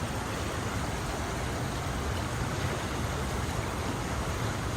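A river flowing: a steady, even rushing of water with no breaks.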